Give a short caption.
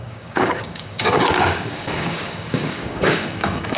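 Scattered light clicks and rattles of hands fitting the UTV's plastic hood bezel and front trim panels and their bolts.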